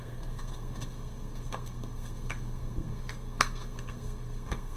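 Clear plastic Blu-ray case being handled and opened: a scatter of light plastic clicks and taps, with one sharper click about three and a half seconds in.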